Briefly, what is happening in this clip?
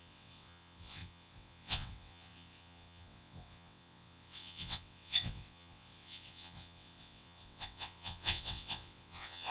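A metal fork clinks and scrapes against a glass mixing bowl while mashing ripe bananas, in irregular sharp clinks.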